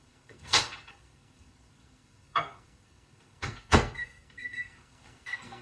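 Microwave oven being set going: a few knocks and clunks, the loudest about four seconds in, then a few short high keypad beeps, and a steady hum as the oven starts running near the end.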